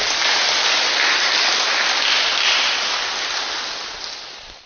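Audience applauding: the clapping starts at once and dies away over about four seconds.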